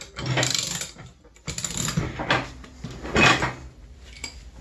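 Ratchet and socket clicking in three short runs of strokes, working the bolt in an Arctic Cat snowmobile's primary clutch.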